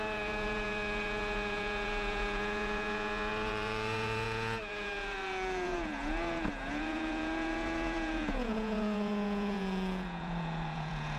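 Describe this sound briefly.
Suzuki GSX-R 750's inline-four racing engine heard onboard at speed.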